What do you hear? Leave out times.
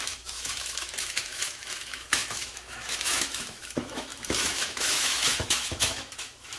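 Thin plastic protective bag crinkling and rustling as a laptop is slid out of it and unwrapped.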